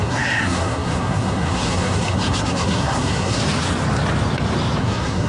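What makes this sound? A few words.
outdoor ambience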